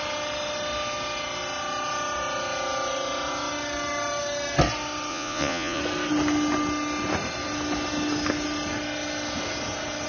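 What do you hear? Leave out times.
Hydraulic clothing baler's power unit running with a steady hum.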